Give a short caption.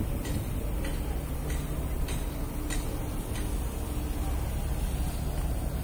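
A steady low rumble of wind buffeting the microphone over distant city traffic.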